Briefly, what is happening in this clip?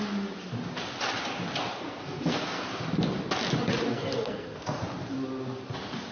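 Indistinct talking of visitors in a large hall, with scattered short knocks and thuds.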